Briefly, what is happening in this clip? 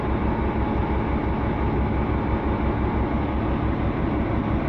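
Mercedes-Benz OM 936 G turbocharged natural-gas engine and its cooling fan running steadily, heard loud inside the rear of the Conecto NGT bus, with a pulsing low hum.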